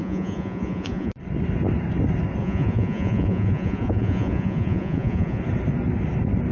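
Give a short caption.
Steady low mechanical rumble and hum of the old Niederfinow ship lift's machinery running, with a faint steady high tone.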